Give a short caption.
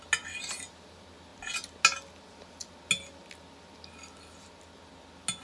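Metal fork scraping and clinking against a large, nearly empty plate.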